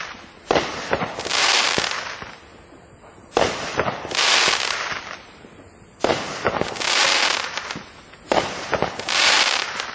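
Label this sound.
fireworks cake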